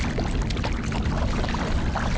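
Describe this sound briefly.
Steady low rumble of wind and lake water against the kayak.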